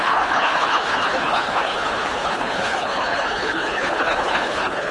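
Studio audience laughing, sustained and loud, easing off slightly toward the end.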